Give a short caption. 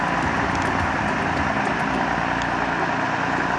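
River pushboat's diesel engine running under way as it pushes a string of barges: a loud, steady drone with a slow low throb.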